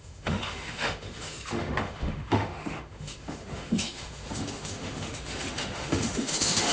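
Ribbon garland being pulled off an artificial Christmas tree: irregular rustling and crinkling of ribbon and plastic branches, with small knocks of handling, louder near the end.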